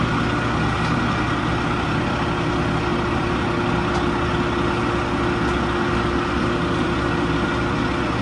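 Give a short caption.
Crane truck's engine running steadily while the boom lifts a rooftop unit.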